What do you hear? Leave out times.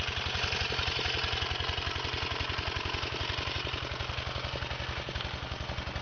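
Single-cylinder diesel engine of a Yanmar two-wheel hand tractor running steadily with a rapid, even chug as it pulls a harrow through a flooded rice paddy.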